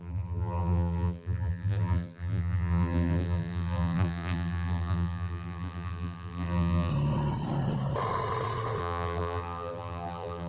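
JCB 3DX backhoe loader's diesel engine running under load, revving up several times as it works the loader bucket.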